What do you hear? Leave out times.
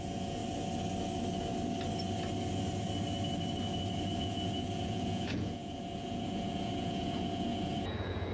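HGMU-30R diesel-electric locomotive running steadily with a humming, tonal engine drone, heard from the locomotive as it rolls slowly through a station.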